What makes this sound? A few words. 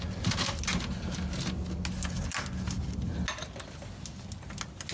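hand tools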